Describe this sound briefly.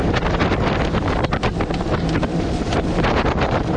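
Small boat's outboard motor running at speed, with wind buffeting the microphone.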